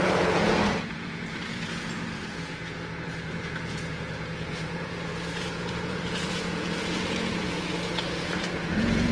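Jeep engine running at a slow crawl on a rough trail, a steady low note. It drops off abruptly about half a second in, then builds again near the end as the Jeep comes closer.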